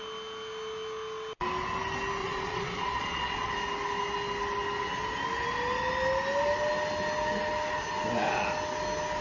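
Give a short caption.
DIBEA D18 cordless stick vacuum cleaner running, a steady high motor whine over the rush of suction.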